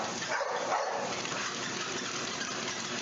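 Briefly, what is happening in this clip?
Motorised treadmill running with a steady whir.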